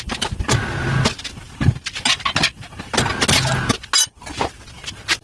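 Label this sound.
tire changer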